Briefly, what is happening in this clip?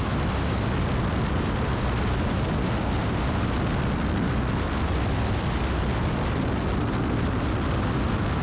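Beechcraft B35 Bonanza's flat-six piston engine and propeller running steadily in flight: a constant, loud, low-heavy drone that does not change.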